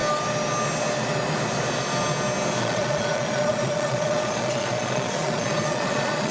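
CaMaster Stinger SR-48 CNC router cutting wood, the spindle running with a steady whine over the even rush of the dust-collection suction through its hose.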